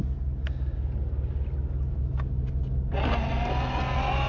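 The boat's engines running in a steady low rumble, worked forward and backward to break a fouled anchor free of the harbour bottom, with a few light clicks. About three seconds in, a brighter sound with several steady tones suddenly cuts in over the rumble.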